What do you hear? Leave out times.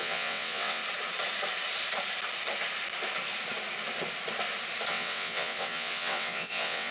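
A rake of Mk1 passenger coaches rolling slowly past over the station pointwork: the wheels tick and knock over rail joints and points amid a steady high hiss.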